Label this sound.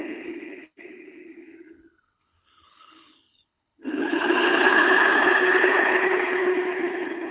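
whistle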